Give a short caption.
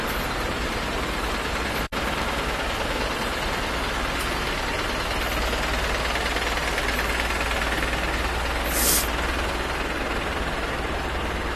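Steady city-street traffic noise with a low rumble.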